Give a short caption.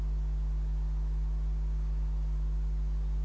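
Steady low electrical hum under quiet room tone, with nothing else happening.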